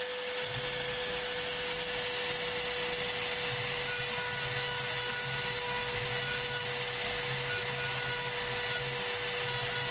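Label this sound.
CNC router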